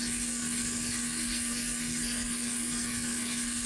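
Hot air rework station blowing a steady hiss of air onto a circuit board, heating the solder to lift a smart card holder off. A steady low hum runs underneath.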